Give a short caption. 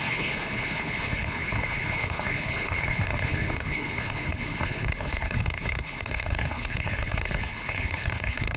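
Cockpit noise of a MiG-29UB jet on landing: a steady hiss of engine and airflow on the approach.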